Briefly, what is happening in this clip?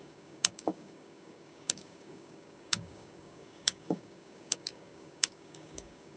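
Small magnetic balls snapping onto one another as they are placed.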